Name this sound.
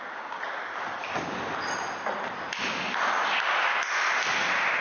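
table tennis ball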